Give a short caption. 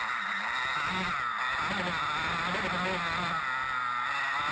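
Off-road racing motorcycle heard from on board, its engine revving up and down continuously as the rider works the throttle and gears through the trail. The pitch rises and falls over and over, with wind and rushing noise mixed in.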